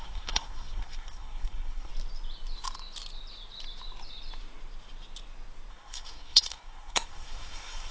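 Woodland ambience with small birds chirping and a low steady rumble. A few sharp clicks and scrapes come from fire-lighting gear being handled beside a tinder-filled stone fire ring. A thin high whistle starts near the end.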